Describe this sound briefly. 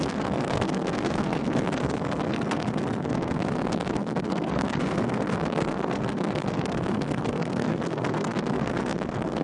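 Steady road and wind noise of a car driving at highway speed, heard from inside the car.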